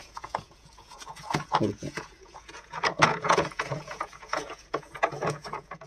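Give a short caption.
A sponge rubbed and wiped around the inside of a wet plastic tray, making a series of short, irregular rubbing strokes.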